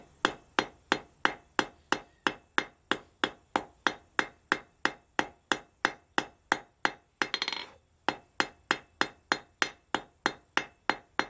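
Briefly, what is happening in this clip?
A coal forge fire blows hard with its air blower running.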